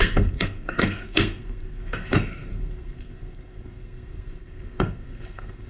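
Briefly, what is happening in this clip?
Cutlery clinking and tapping against plates during a meal.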